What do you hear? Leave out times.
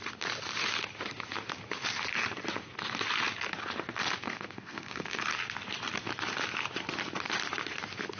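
A mailing-bag package being opened by hand.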